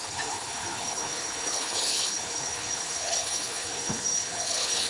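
Gas welding torch hissing steadily as it welds a steel motorcycle exhaust, with a thin high whistle throughout. A single tap comes about four seconds in.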